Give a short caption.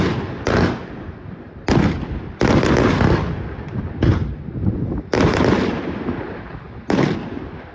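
Professional display fireworks.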